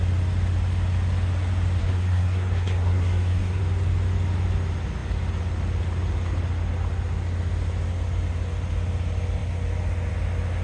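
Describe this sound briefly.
Concrete pump truck's diesel engine running steadily under load.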